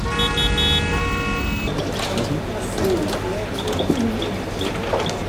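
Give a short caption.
City street traffic heard from inside an office through its window: a steady low rumble of passing cars.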